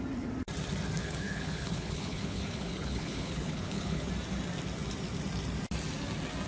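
Chicken shawarma wrap sizzling in oil on a flat griddle under a metal press, a steady hiss over a low hum. The sound breaks off for an instant twice.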